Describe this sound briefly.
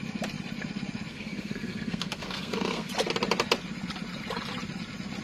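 A small engine running steadily in the background as a low, even drone.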